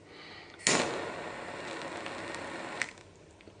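Jet-flame lighter lit with a sharp click about a second in, then its jet flame hissing steadily for about two seconds before it cuts off with another click.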